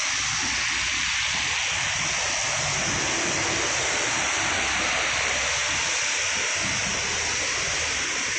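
Steady hiss of rain and tyres on a wet road as cars, motorbikes and a truck pass, easing a little near the end.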